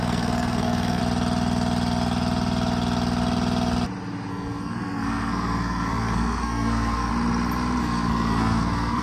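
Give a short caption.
Timberjack 230 skidder's Detroit Diesel two-stroke engine running.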